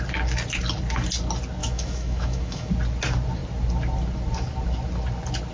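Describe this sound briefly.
Close-miked chewing of fresh fruit and bites into watermelon slices: many short, wet crunches and mouth clicks at irregular intervals, over a steady low hum.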